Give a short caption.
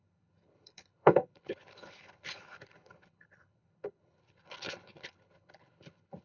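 Paintbrush work and handling noise on paper while acrylic is laid in: scattered faint scratching and scraping with a few sharp knocks.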